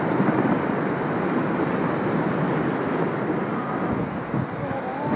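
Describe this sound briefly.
Wind buffeting a phone's microphone as the rider crosses on an open hanging gondola above the sea.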